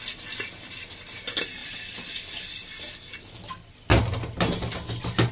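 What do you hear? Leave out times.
Tap water running and splashing into an aluminium pot in a stainless steel sink as it is washed, the pot clanking and scraping against the sink.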